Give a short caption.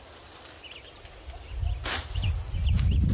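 A long-handled digging fork working soil among sweet potato vines: occasional short strikes and scrapes, with faint bird chirps.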